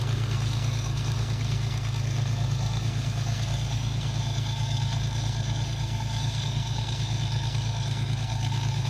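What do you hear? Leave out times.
Diesel engine of the mud-dredging machinery running steadily at a constant speed, with a strong low drone.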